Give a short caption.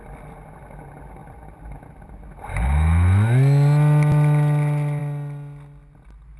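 RC plane's motor and propeller, heard from the onboard camera, running steadily at high throttle with an even drone.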